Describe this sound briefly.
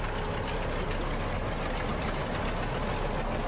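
International Harvester BTD20 crawler's 12.2-litre six-cylinder Rolls-Royce diesel running steadily.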